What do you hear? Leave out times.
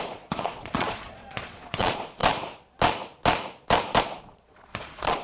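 Rapid pistol fire from a 9mm major Open-division race pistol: fast pairs and strings of shots, with short pauses between strings while the shooter moves to the next targets.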